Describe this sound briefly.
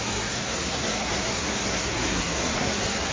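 Mountain stream running steadily, an even rushing wash of flowing water.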